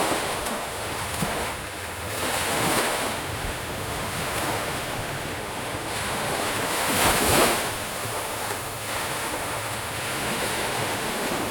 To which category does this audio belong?
Soundscapes > Nature